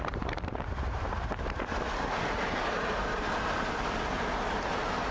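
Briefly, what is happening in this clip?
Steady road noise of a moving car heard from inside, a continuous rumble and rush.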